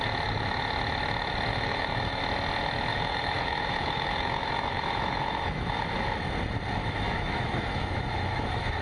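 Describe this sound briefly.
ATV engine running at a steady pitch as the quad rides along a dirt trail.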